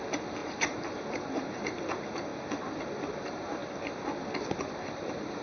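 Chewing a mouthful of food: irregular small clicks and soft crunches, the sharpest about half a second in.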